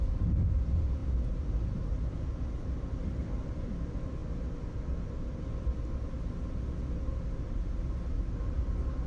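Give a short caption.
Seattle Link light rail car running between stations, heard from inside: a steady low rumble with a faint steady whine.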